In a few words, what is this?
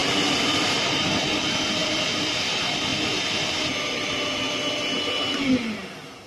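hand mixer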